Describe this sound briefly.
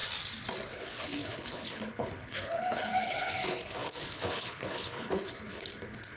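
Soaked rice being scraped by hand out of a steel bowl and tipped into a steel pot of boiled water: an irregular run of scrapes, clicks and light splashes, with the bowl clinking against the pot.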